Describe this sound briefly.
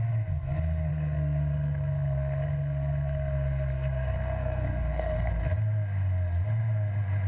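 Racing kart engine at full speed, heard from the kart's onboard camera. Its pitch rises and falls again and again as the driver accelerates and backs off through the corners, with a few sharp drops in pitch.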